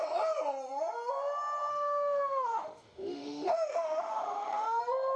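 A man imitating a dog howling at night, his voice cupped in both hands: short wavering yelps rise into a long held howl that falls away, then the yelps and a second long howl come again.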